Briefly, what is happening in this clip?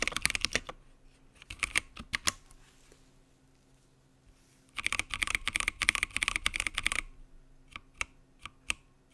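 Massdrop CTRL mechanical keyboard with Kailh Halo Clear tactile switches and double-shot PBT keycaps being typed on: several fast runs of key clacks, with slower single key presses and short pauses between.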